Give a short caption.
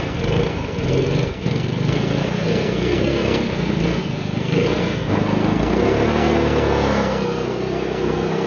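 Small gas engine of a gas-swapped Power Wheels ride-on car running under load as it is driven, its revs rising and falling.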